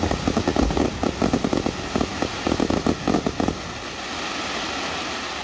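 Aerial fireworks: a rapid, dense volley of bangs and pops for nearly four seconds, then the pops stop and a steady fizzing crackle of bursting stars carries on.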